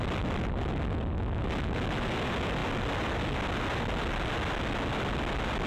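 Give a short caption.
Loud, steady rushing wind noise on the microphone, with no distinct pitch.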